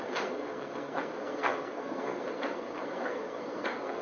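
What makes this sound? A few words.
computer keyboard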